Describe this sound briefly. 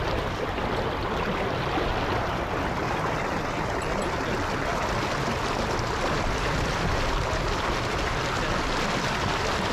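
Steady rush of water along the hull of a J24 sailboat under way.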